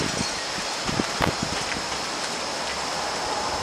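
Steady rain hiss, with a few sharp ticks in the first second and a half and a thin, high, steady tone over it.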